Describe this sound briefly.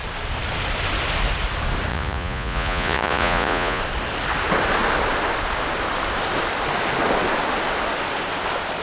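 Small waves of the Gulf surf breaking and washing up a sandy shore.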